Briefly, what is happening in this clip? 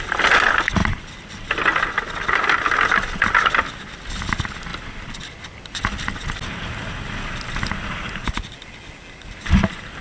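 Mountain bike descending a rough dirt trail, heard from a camera mounted on the bike or rider: steady tyre and trail noise with the bike rattling and sharp knocks as it hits bumps.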